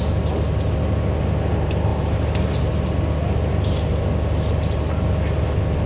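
Water from a garden hose spattering off a wet dog's coat onto the floor in scattered light drips and splashes, over a steady low hum.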